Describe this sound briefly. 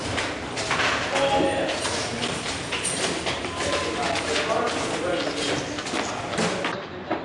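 Location sound of people walking and moving about, with footsteps, scattered knocks and indistinct voices.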